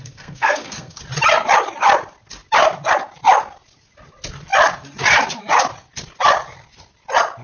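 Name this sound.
dog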